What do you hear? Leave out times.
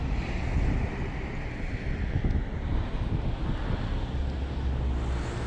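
Steady rumble of road traffic and vehicle engines.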